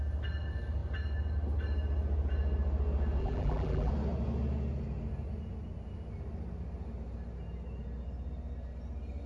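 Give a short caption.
MBTA commuter train with a diesel locomotive pulling into the station and passing close.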